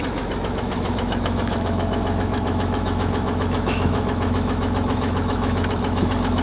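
Semi truck's diesel engine idling steadily after being jump-started out of long abandonment.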